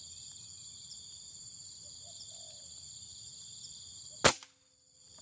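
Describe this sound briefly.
Steady high-pitched insect chorus.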